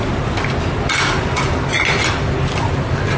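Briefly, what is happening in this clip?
A few short clinks and taps of spoons and chopsticks against bowls and dishes over a steady low room hum.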